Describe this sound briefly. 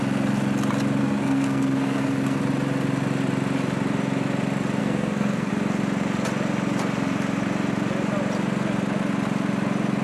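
Small engine of a portable water pump running steadily, drawing water out of a flooded excavation through a suction hose.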